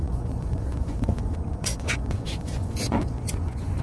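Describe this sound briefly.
Scattered small clicks, clinks and scrapes of hands working gas meter pipe fittings, over a steady low rumble.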